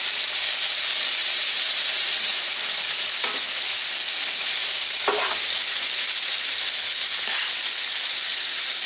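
Shrimp, onions, mushrooms and green bell pepper sizzling steadily in butter on a Blackstone E-Series electric griddle, with a spatula scraping across the griddle top a few times.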